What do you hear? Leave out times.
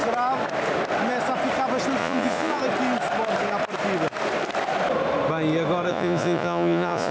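Football stadium crowd: many voices shouting and calling over one another in a dense, loud din.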